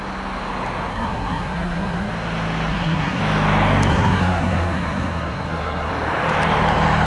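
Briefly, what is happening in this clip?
Road traffic passing close by: cars and trucks swelling and fading one after another.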